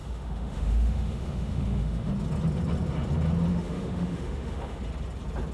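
In-cab noise of a 1976 Land Rover Series 3's 2.25-litre four-cylinder petrol engine pulling on the road through a newly fitted exhaust: a steady low drone that grows louder about half a second in. With the holed exhaust and the blowing manifold joint replaced, it is more of an engine purr than an exhaust roar.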